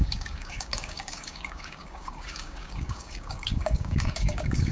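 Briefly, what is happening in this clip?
Small submersible fountain pump throwing up a bubbling jet of water that splashes and trickles back into a shallow metal tray. Irregular low rumbles come and go over it.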